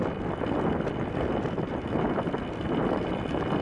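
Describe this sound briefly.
Steady rush of wind on a track bicycle's fork-mounted camera, mixed with the hum of the tyre rolling on the wooden velodrome boards at speed.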